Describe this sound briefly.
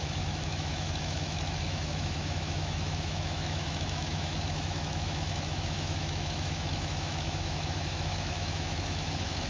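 The engine driving the sand dredger and water pump runs at a steady speed, a constant low hum. Over it lies the hiss of a high-pressure water jet blasting sand into slurry.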